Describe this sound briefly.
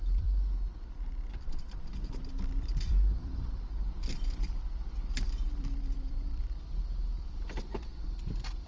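Car interior noise while driving: a steady low engine and road rumble inside the cabin.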